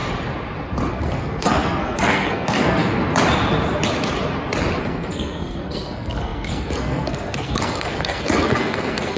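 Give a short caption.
Badminton play.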